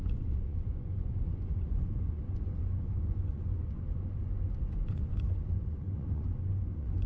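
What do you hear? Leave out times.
Steady low rumble of a car's engine and tyres on the road, heard from inside the moving car, with a few faint ticks scattered through it.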